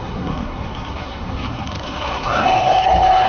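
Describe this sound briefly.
Steady outdoor background noise.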